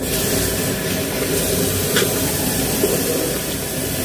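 A steady rushing hiss with a low hum underneath, starting abruptly.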